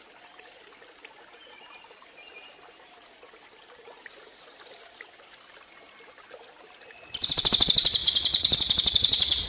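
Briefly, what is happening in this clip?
Crested jay (cililin) giving its rapid, machine-gun-like rattling call.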